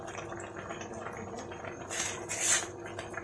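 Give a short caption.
Noodle soup simmering in an aluminium wok while a metal spatula stirs through the broth, faint and wet.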